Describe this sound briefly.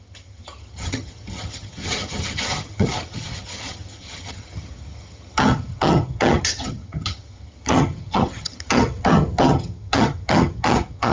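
Wooden mallet striking a steel chisel, cutting a notch into a log beam.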